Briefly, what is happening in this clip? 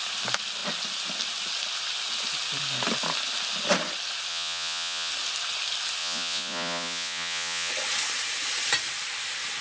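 Pork pieces frying with a steady sizzle in a metal wok over a wood fire.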